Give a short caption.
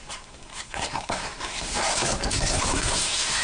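Large folded paper poster being handled, the sheet rustling and crinkling in several separate swishes.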